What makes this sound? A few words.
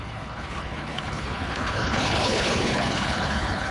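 train horn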